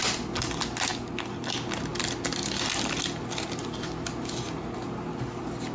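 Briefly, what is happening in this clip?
Pokémon trading cards and a foil booster-pack wrapper being handled.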